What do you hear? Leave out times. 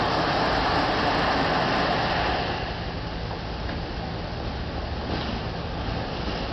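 Surf washing onto a sand beach.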